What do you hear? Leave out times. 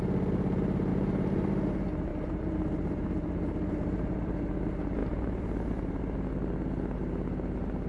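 Honda Africa Twin 1100's parallel-twin engine, with stock exhaust, running under way as the bike is ridden, its revs rising and falling with the throttle.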